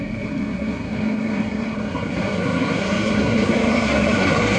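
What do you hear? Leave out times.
KiwiRail DL-class diesel-electric locomotive hauling a coal train of hopper wagons past at close range.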